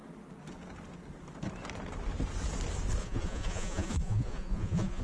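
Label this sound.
wind noise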